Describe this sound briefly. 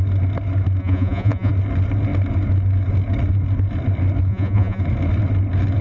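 Loud, steady low rumble of a bicycle rolling along a paved path, picked up through a seat-post-mounted GoPro camera. Road vibration and wind drown out everything else.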